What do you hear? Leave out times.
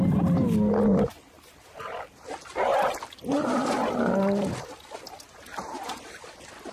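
Sound-designed courtship calls of Hynerpeton, an extinct early amphibian, the male and a female calling to each other.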